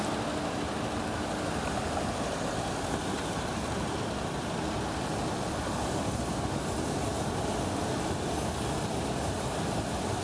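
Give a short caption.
Steady loud rumble of wind and road noise on the microphone of a moving electric scooter in city traffic.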